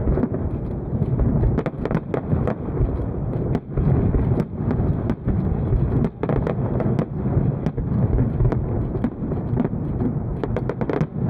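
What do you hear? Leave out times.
Aerial fireworks display.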